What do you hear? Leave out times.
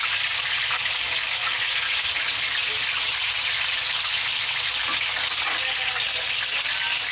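Tempura batter deep-frying in hot oil: a steady, dense sizzling crackle, with a few sharp clicks scattered through it.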